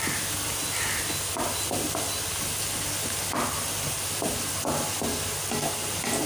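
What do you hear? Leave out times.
Sliced onions sizzling in hot ghee, being fried until golden, while a spatula stirs them, scraping and knocking against the pot a dozen or so times.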